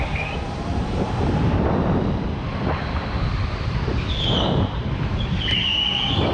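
Onboard sound of a rental go-kart driven hard through corners: a steady rumble and road noise from the kart, with a few brief tyre squeals, the clearest about four and a half and five and a half seconds in.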